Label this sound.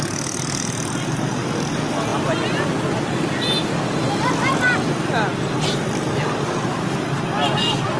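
street traffic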